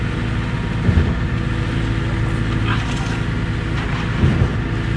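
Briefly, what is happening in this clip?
Trailer concrete line pump running steadily under load while pumping concrete.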